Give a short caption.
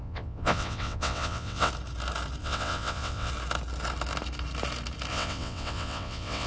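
Electric arc welding steel, the arc crackling steadily as a bead is laid.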